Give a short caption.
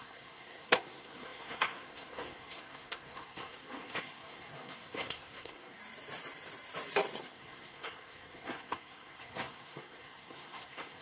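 Irregular metallic clicks and knocks from hands working on the parts of an opened built-in gas hob: its sheet-metal tray, gas valves and ignition wiring.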